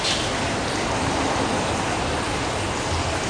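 Steady rushing noise of running water, even and unbroken.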